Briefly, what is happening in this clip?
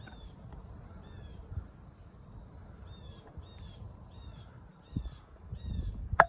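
A wooden baton knocking on the spine of a D2-steel fixed-blade bushcraft knife, driving the blade into a green stick to cut a notch.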